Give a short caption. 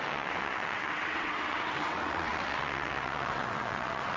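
Airbus A330-200 jet airliner on final approach.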